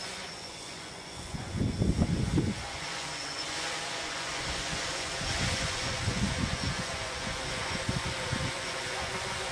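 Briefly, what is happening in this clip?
XAircraft X650 quadcopter's four brushless motors and propellers whirring in a steady hum as it hovers. A few low, gusty rumbles come and go.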